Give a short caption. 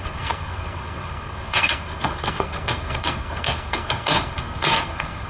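Sharp clicks and taps of gauge cluster parts being handled and pressed together while a gauge is fitted into a Chevy truck instrument cluster.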